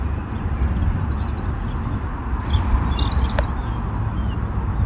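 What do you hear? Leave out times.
Outdoor field ambience: a steady low rumble of wind on the microphone, with faint, scattered bird chirps.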